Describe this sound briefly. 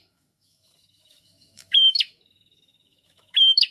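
Caged rufous-headed prenjak calling.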